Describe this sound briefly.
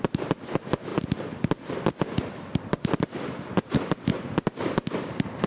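Fireworks display going off in a dense, continuous barrage.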